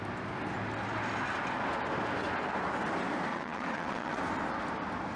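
A road vehicle passing close by: its tyre and engine noise swells to a peak about halfway through and then fades.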